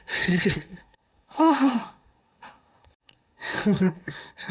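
A voice making four short wordless sounds, sighs and gasps, the second one falling in pitch.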